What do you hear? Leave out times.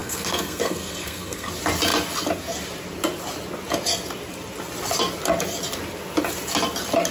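Steel ladle stirring chicken curry masala in a stainless steel pot, clinking and scraping against the pot's sides and bottom at irregular moments, with the masala sizzling softly as it fries.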